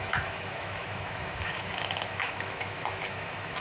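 Handling noise from a phone's cardboard retail box and its contents: a few short sharp clicks and taps as the box and small parts are moved, the loudest about a third of a second in.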